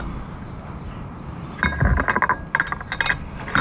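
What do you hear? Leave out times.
Irregular metallic clinks and taps of a steel hydraulic hose fitting and tools being handled as the line is worked onto the tractor's hydraulic valve.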